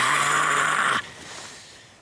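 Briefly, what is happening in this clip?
A wounded man groaning in pain.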